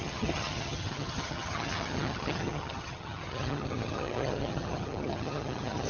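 Wind buffeting the microphone in uneven low gusts, over the hiss of surf on a beach. A single bump about half a second in.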